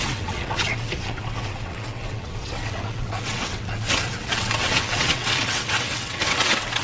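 An excited bulldog panting hard, over the steady low hum of an idling car and the crunchy chewing of a crispy fried chicken sandwich.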